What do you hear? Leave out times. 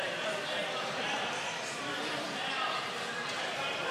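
Spectators talking and calling out in a large sports hall, many voices overlapping.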